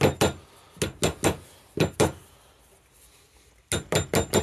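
A hammer tapping a screwdriver used as a drift, driving a new fork seal down into a motorcycle fork slider. About a dozen sharp metallic taps in quick runs of three to five, with a pause around the middle, working round the seal to seat it evenly.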